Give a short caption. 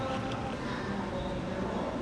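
Indistinct chatter of people talking nearby over a steady background din.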